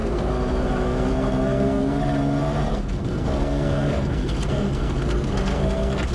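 Rally car's engine heard from inside the cabin at speed on a gravel stage. The revs climb steadily for about three and a half seconds, drop at a gear change, and then hold at a steadier pitch with a few short dips. Road and gravel rumble runs underneath.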